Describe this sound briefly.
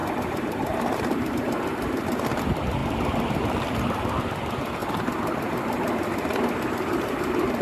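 Ride-on miniature steam locomotive running along the track, heard from on board: a steady running noise of the engine and its wheels on the rails.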